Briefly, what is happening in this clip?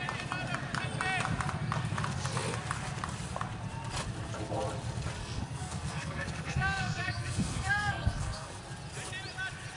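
Voices of cricketers calling and shouting across an open ground in several short spells, over a steady low rumble.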